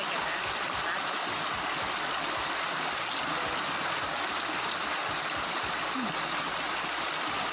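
Small waterfall spilling into a stream pool, a steady rushing and splashing of water, with a hand scooping and flicking water at the pool's edge.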